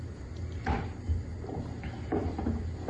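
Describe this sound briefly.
Scattered knocks and clatters of a wooden rolling pin, board and plates on a kitchen counter while chapati dough is rolled out, about six separate knocks.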